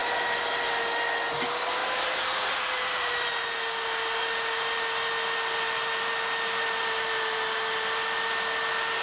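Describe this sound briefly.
Electric drill running steadily with a spinning brush scouring the cast-iron base of an old iron kettle, a steady motor whine over scraping noise.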